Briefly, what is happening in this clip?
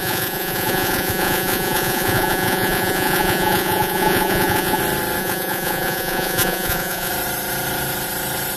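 Compressed-air spray gun spraying ship's red-lead primer onto a 1968 VW Beetle floor pan: a steady hiss of air and paint, with a steady mechanical whine underneath.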